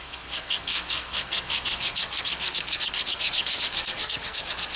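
Dry knife-edge sharpening stone rubbed back and forth on an SKS rifle's sear at about five quick, even strokes a second, starting about half a second in. It is stoning metal off to change the sear's engagement angle in a trigger job.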